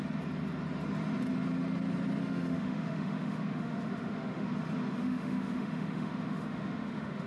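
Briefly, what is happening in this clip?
Scania N113CRB city bus heard from inside the passenger cabin while under way.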